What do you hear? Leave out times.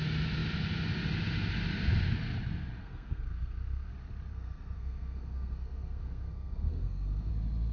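Off-road 4x4's engine running at steady, raised revs as it pushes through snow and mud.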